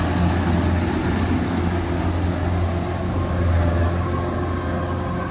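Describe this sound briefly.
Kubota DC-93 rice combine harvester running steadily while cutting rice, a constant low engine and machinery drone.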